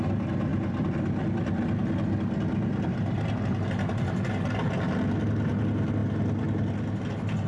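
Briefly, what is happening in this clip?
1966 Ford Mustang Shelby GT350's V8 idling steadily through its exhaust.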